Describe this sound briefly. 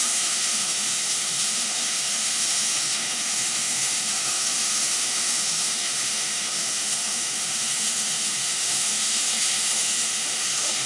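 Santa Fe No. 3415, a Pacific-type steam locomotive, hissing steadily as it moves along the track.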